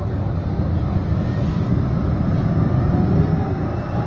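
A tram heard from inside the car as it runs along the line: a steady low rumble of wheels on rails, swelling slightly partway through, with a faint high whine above it.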